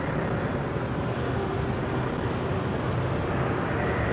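The Aceh Hebat ferry's engines running steadily beneath the stern deck as the ship gets under way: a steady, really noisy low drone mixed with the rush of the propeller wake.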